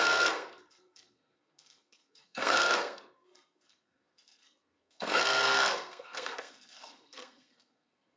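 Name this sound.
sewing machine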